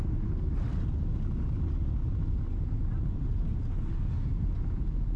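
Steady, loud low rumble inside the cabin of a Boeing 777 rolling fast down the runway just after touchdown.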